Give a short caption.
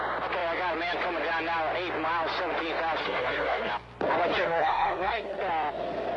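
Fighter pilots' in-flight radio calls, the voices thin, garbled and unintelligible, over a steady electrical hum.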